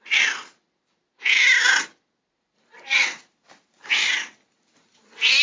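A cat meowing five times, short calls spaced about a second apart: a hungry cat demanding its breakfast as the food is brought to it.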